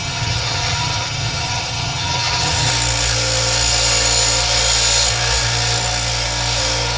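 Bench grinder's motor running with a steady hum while a rusty steel bracket is held against its wire wheel, adding a brushing hiss from about two and a half seconds in as the rust is scrubbed off. Right at the end the motor starts to spin down.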